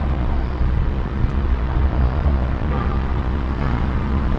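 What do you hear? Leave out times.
Street traffic.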